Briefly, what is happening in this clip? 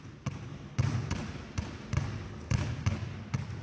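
Two basketballs dribbled at once on a hardwood gym floor.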